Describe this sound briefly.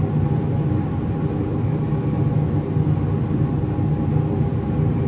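Steady low mechanical hum made of several held tones, strongest at the low end, with no change in level.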